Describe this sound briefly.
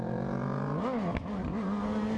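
Motorcycle engine heard from the rider's seat while riding.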